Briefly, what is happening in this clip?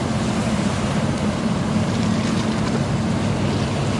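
Police patrol boats running at speed.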